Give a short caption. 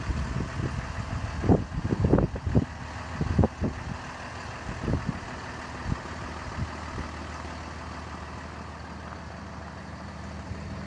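Kenworth T370 dump truck's Paccar PX-6 inline-six diesel idling steadily.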